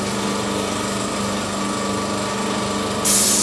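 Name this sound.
paint sprayer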